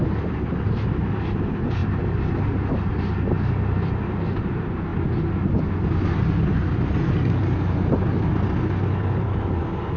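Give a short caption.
Motorcycle tricycle's engine running steadily with road rumble, heard from the sidecar while riding over the road.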